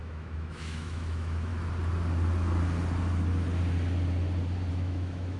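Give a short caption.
A passing motor vehicle: a steady low engine hum.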